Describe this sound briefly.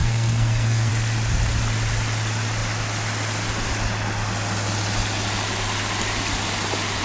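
Steady rush of a small rocky moorland stream.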